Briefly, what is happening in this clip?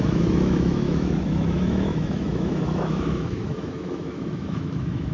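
Motorcycle engine running on the move, its sound swelling and easing a few times.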